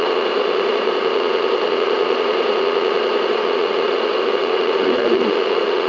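Steady electrical hum and hiss of the recording's noise floor, unchanging throughout.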